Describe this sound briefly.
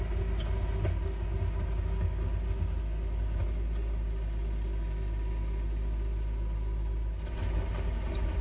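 Three-cylinder diesel engine of a Mahindra Max 26XLT compact tractor running steadily while pushing snow with its front loader bucket, with scattered clicks and rattles.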